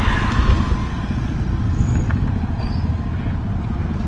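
Steady low rumble of outdoor street noise.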